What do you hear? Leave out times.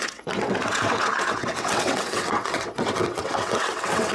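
Plastic bags and cardboard packaging crinkling and rustling as accessories are taken out of a camera box, with a few sharp knocks.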